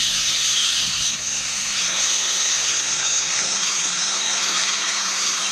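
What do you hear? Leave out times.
Angle grinder running steadily as it cuts into a bicycle's rear fender.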